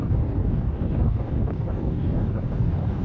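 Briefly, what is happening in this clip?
Steady wind noise buffeting the microphone over the road and engine noise of a moving car.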